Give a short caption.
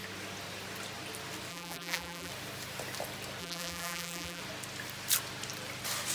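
Water splashing in a fish tank.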